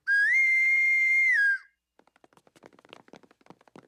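A whistle blown in one long, loud note that steps up in pitch, holds, then drops back down, lasting about a second and a half. It is followed by faint, rapid clicking.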